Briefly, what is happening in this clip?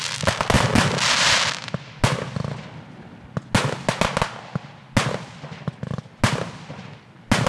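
Fireworks display: aerial shells launching and bursting in a dense, overlapping run of rapid bangs.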